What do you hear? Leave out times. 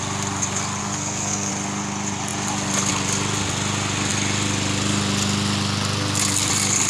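Walk-behind gas lawn mower engine running steadily at a constant speed.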